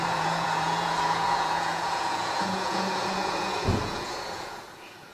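Steady rushing noise from a television's speaker, with a low hum through the first half and a brief low thump about four seconds in, fading away near the end.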